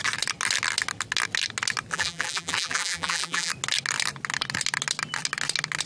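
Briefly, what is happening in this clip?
Aerosol can of general-purpose spray paint being shaken hard, its mixing ball rattling inside in a fast, unbroken stream of clicks, mixing the paint before spraying.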